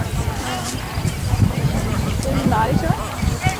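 Hoofbeats of a horse galloping on turf, a run of irregular dull thuds, with faint voices talking in the background.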